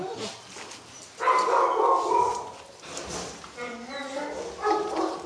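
A dog whining and vocalizing in three drawn-out bouts that glide up and down in pitch, the middle one the loudest. Close handling clicks come in between.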